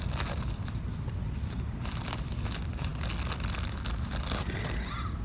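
Crinkling, rustling handling noise with many small irregular clicks, from small jewelry pieces and what holds them being moved about by hand.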